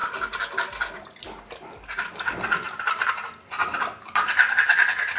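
A mussel shell being scraped and scrubbed rapidly under a running tap, in three spells of fast rasping strokes, as grit and impurities are cleaned off it.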